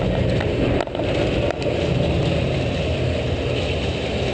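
Movement noise from an airsoft player walking in gear: a steady low rumble, with sharp clicks about a second in and again shortly after.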